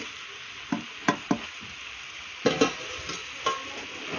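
A spatula stirring jackfruit curry in a large kadai, scraping and knocking against the pan now and then over a steady sizzle of the cooking food.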